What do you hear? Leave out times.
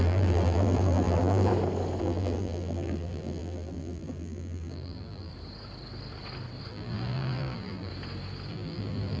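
A Jeep Wagoneer's engine drives past loudly on a dirt track.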